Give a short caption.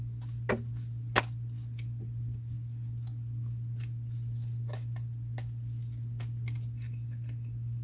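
Tarot and oracle cards being handled, shuffled and laid down on a cloth: many light clicks and riffles of card stock, with a few louder taps, over a steady low hum.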